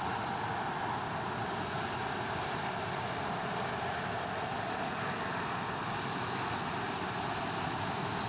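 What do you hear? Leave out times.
Boeing 737-500's CFM56 turbofan engines running at taxi power.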